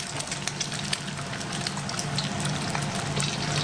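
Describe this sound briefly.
Eggs frying in hot oil in a wok, sizzling with dense crackling spits over a low steady hum.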